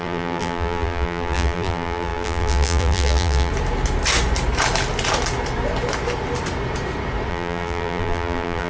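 Foil wrapper of a trading card pack crinkling and tearing open by hand, a run of sharp crackles between about one and a half and five and a half seconds in, loudest near the middle. The rest is a faint steady room hum.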